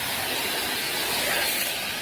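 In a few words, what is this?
anchor chain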